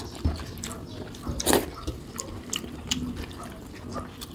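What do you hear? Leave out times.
Close-up eating sounds: hands squishing and scooping rice soaked in water on steel plates, with wet smacking and chewing.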